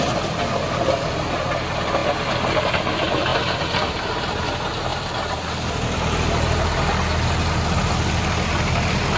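Massey Ferguson 241 tractor's three-cylinder diesel running steadily under load, driving a 7-foot rotavator whose blades churn through dry soil. The engine note grows a little heavier about two-thirds of the way through.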